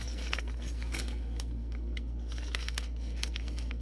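Small clicks and rattles of brass fittings and tools being moved about in a plastic toolbox, with plastic bags crinkling, over a steady low hum.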